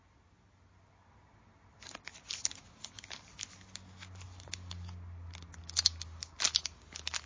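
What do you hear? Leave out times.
Clear plastic bag around a battery crinkling and tearing as it is handled and pulled open.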